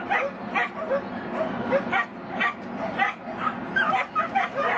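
Small dog barking over and over in short, high yaps, about two or three a second.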